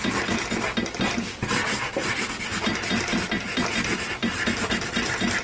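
Paper Mate Mirado Black Warrior #2/HB graphite pencil scratching across paper while writing in cursive, a quick run of short scratchy strokes.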